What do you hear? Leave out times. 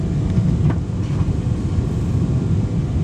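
Boeing 777-200ER cabin noise during the climb just after takeoff: a loud, steady, low roar of the engines and rushing air, heard from a window seat by the wing.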